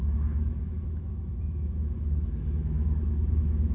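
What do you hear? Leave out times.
RJ Corman diesel locomotive's multi-chime horn sounding the grade-crossing signal as it approaches.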